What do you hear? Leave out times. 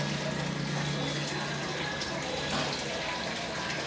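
Steady bubbling and splashing of aquarium water from streams of air bubbles rising through the tank.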